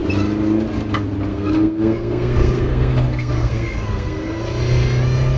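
Off-road trial truck's engine revving under load as it crawls over rocks, the revs rising and falling several times.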